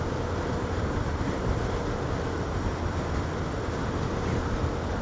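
Motorcycles cruising at a steady speed of about 40 mph: a low engine drone under a constant rush of wind and road noise on a helmet-mounted microphone.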